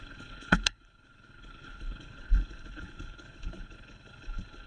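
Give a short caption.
Enduro dirt bike engine running steadily while riding down a steep, rough woodland trail, with the bike clattering and knocking over roots and ruts.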